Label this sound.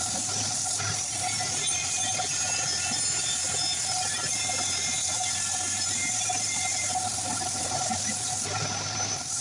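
wood lathe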